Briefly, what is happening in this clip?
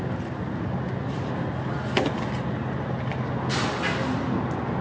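Street traffic ambience fading in: a steady low hum under a haze of road noise.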